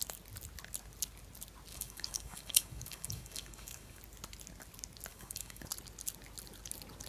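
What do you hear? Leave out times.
Shih Tzu chewing a small hard treat: faint, irregular crunching clicks of its teeth.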